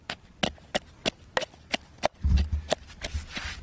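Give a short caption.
A pestle pounding chammanthi ingredients (green mango, chilli, tomato, garlic, peppercorns, coriander leaves) in a mortar, crushing them into a coarse chutney.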